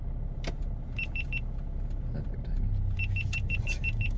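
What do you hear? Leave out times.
Car engine running low and steady while reversing slowly into a parking bay, with the parking sensors sounding.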